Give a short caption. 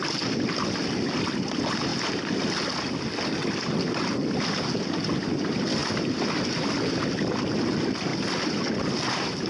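Water rushing and splashing against the hull of a small sailboat under sail, with wind buffeting the microphone. The noise is steady, broken by frequent short slaps.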